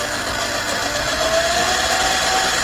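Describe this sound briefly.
Electric stand mixer, a Tramontina by Breville, running as it beats a liquid cake batter in its steel bowl.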